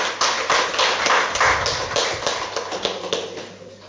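Audience clapping: a run of separate claps that fades out after about three seconds.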